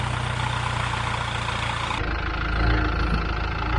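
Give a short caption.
Land Rover Defender 110's engine working off-road, its revs rising and falling under load.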